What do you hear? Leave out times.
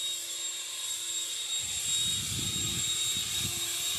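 Harbor Freight Bauer electric leaf blower running steadily with a high whine and a rush of air.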